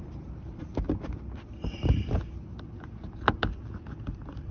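Irregular clicks and knocks of metal bolts and a hand tool being handled while grille-mounting bolts are put back in, with a dull thump about two seconds in, over a steady low rumble.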